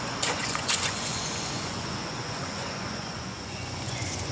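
Steady hiss of flowing creek water with a thin, steady high whine running through it. Two light clicks come about half a second and a second in.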